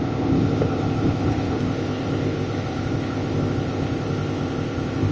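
Steady low mechanical hum of a running kitchen appliance, even throughout with no changes.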